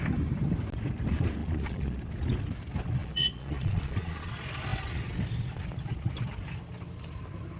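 Car cabin noise while driving: a steady low rumble of engine and road heard from inside the car.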